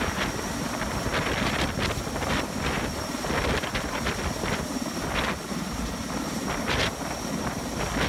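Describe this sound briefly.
Erickson S-64 Air-Crane heavy-lift helicopter hovering overhead: a loud, steady rotor and turbine noise with a thin high whine over it.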